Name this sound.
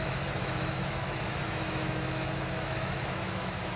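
excavator engine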